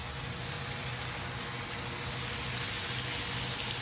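Steady low hum with a faint high-pitched whine, unchanging throughout.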